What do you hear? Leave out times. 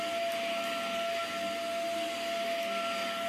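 Shark upright vacuum cleaner running on carpet.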